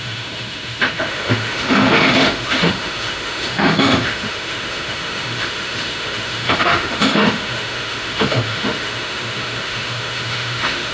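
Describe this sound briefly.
Fish cake and mushroom cake frying in an aluminium wok over a gas flame.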